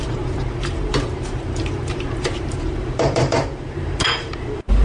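Cooking utensil stirring spinach into a cream sauce in a pan: soft wet stirring with scattered light clicks, then a few louder ringing clinks against the pan about three seconds in and once more a second later.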